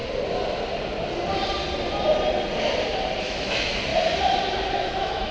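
Indoor ice rink ambience: a steady, echoing rumble with faint, distant voices of players calling out at the far end of the ice.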